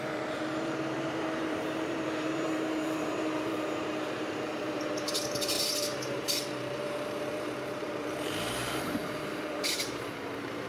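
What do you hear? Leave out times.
Off-road Suzuki Samurai's engine running at low revs as it crawls through a trial section, with a steady whine over it.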